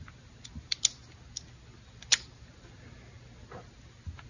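A few short, sharp clicks of small metal parts as a Honda Spree starter Bendix and its snap ring are handled, the loudest about a second in and just past two seconds in, with a smaller one near the end. Between the clicks it is near silent.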